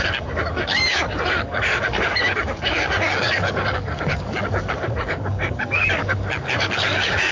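A large flock of gulls calling, with many short calls overlapping throughout and one clear rising call about half a second in.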